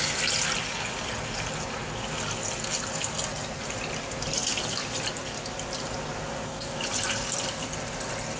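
Dirty paw-wash water poured out of a plastic mixing bowl into a sink, splashing and trickling down the drain unevenly.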